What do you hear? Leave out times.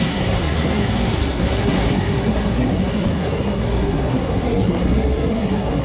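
ÖBB class 4020 electric multiple unit pulling away from the platform.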